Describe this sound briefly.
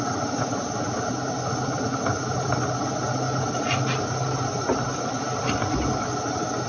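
Gas canister stove burner running with a steady hiss under a stainless steel Esbit coffee maker as the water heats toward brewing.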